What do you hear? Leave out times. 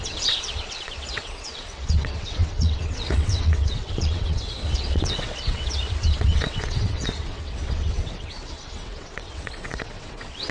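Small birds chirping and calling.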